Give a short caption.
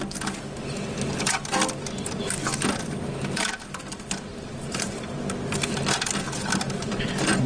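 Irregular clicks and small knocks of plastic toilet-tank parts being handled, as a gloved hand pushes a washer down over the tube of a dual-flush flapper assembly, over a steady low hum.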